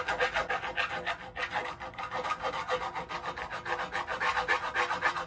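Hand file rasping back and forth in a freshly drilled hole in a car's metal crash bar, deburring it with quick, even strokes about five a second.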